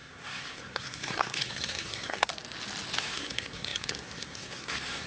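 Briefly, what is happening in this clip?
Plastic bag crinkling as flour is worked in it by hand, with several sharp clicks and knocks.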